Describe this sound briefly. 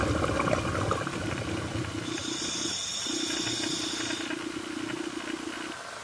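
A scuba diver breathing through the regulator underwater.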